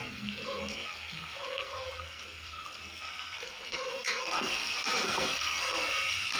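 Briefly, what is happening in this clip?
Chicken curry sizzling and frying in a metal kadai on a gas burner, while a spatula stirs it and knocks and scrapes against the pan.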